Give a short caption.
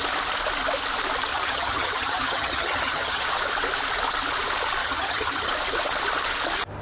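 Shallow mountain creek running over rocks.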